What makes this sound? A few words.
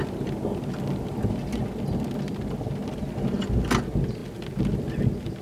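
thunder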